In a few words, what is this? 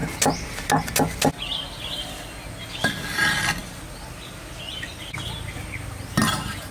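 cleaver chopping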